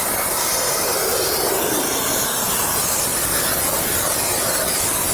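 Two-component spray-foam kit gun spraying insulation foam onto a rim joist, a steady hiss with no break.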